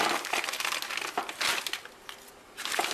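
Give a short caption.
Plastic freezer bag crinkling in several rustling bursts as frozen chicken breasts are pulled out of it.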